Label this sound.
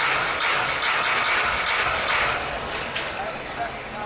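crowd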